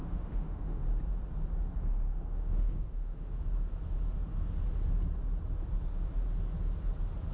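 Steady road and tyre noise heard from inside a car driving on a wet road through a road tunnel, with a deep low rumble. It cuts off suddenly just before the end.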